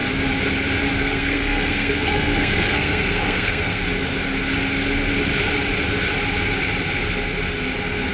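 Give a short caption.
Snowmobile engine running steadily at cruising speed, its pitch wavering slightly, over a constant rush of noise.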